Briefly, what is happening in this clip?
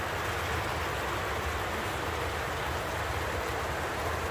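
Model trains rolling along a model railroad layout: a steady rushing rumble of wheels on the rails as a long freight train passes close by.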